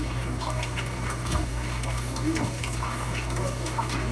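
Steady trickle of water and a low hum from an aquarium filter, with faint small taps and rustles of hands pressing on a cardboard crescent-roll can.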